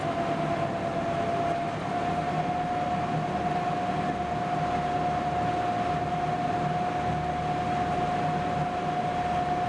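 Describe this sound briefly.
Engine of a World War II DUKW amphibious 'duck' boat, its original gasoline engine, running steadily under way on the water.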